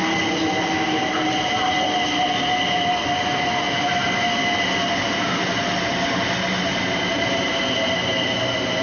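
London Overground Class 378 electric multiple unit running into the platform, with rail and wheel noise and a steady high squeal. Its motors give a whine that falls slowly in pitch as the train slows.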